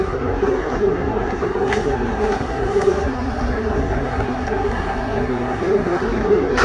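Steady hum of indoor ice-rink machinery, an even drone holding two constant tones, with a faint short scrape of skate blades on the ice about one and a half seconds in and again near the end.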